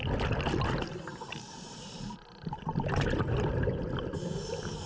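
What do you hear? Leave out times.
Scuba diver breathing through a regulator underwater.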